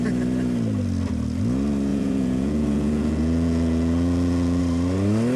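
Can-Am Maverick X RC Turbo RR side-by-side's turbocharged three-cylinder engine working hard up a steep dirt climb. The revs dip about half a second in, climb back and step up again, hold, then rise once more near the end.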